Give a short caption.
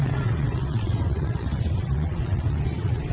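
Motor scooter and motorbike engines running in slow street traffic.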